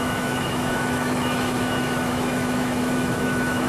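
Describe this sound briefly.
Steady aircraft engine drone, an even rushing noise with a constant low hum under it and no change in pitch or level.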